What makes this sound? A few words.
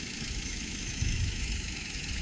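wind noise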